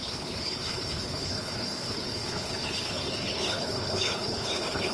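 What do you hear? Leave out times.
A steady high-pitched insect drone in the woods, with a few faint ticks.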